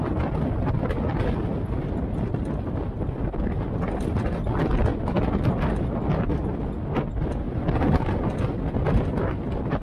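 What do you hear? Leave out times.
Military-style Jeep driving along at a steady pace: its engine running continuously under the hood, mixed with frequent small knocks and rattles of the body and road noise.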